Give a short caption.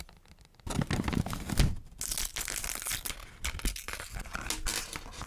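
Packaging and paper handling: packing tape on a cardboard box slit with a pen-style cutter.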